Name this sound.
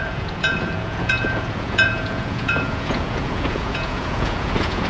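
steam train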